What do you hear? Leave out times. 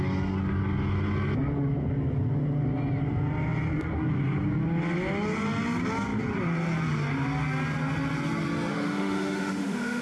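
A pack of front-wheel-drive four-cylinder race cars running together. Several engines sound at once, their pitches rising and falling as the drivers lift and get back on the throttle.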